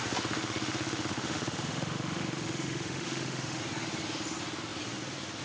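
A motor vehicle engine running with a fast, even low throb, swelling about a third of half a second in and easing off slowly toward the end.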